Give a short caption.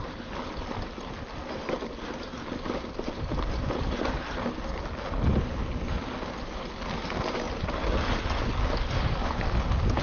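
Mountain bike rolling along a dirt singletrack trail: tyre noise and bike rattles under wind buffeting the microphone.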